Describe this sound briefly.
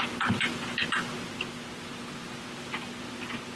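Typing on a computer keyboard: quick runs of keystrokes broken by short pauses.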